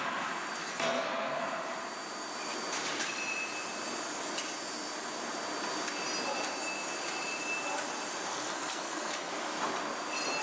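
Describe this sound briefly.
Steady loud din of forging machinery, broken by a handful of sharp, irregularly spaced blows of a hydraulic die forging hammer striking red-hot steel connecting-rod blanks in the dies.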